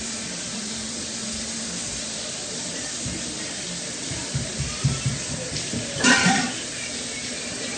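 Kitchen tap running steadily into a sink, with a few soft knocks and a louder brief knock about six seconds in.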